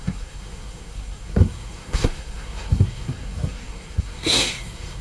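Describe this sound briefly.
Handling and movement noise of a person shifting at a desk: several dull low thumps and knocks.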